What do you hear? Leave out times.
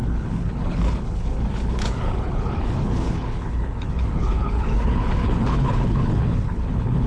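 Rimac Nevera four-motor electric hypercar driven hard: the electric drive whine rises in pitch under acceleration and falls again, over and over, above a heavy steady rumble of tyre and road noise.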